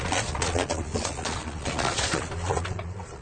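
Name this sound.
plastic bag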